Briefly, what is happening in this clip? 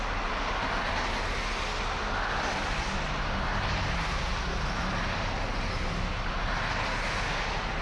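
Busy multi-lane road traffic: a steady rumble of engines and tyres.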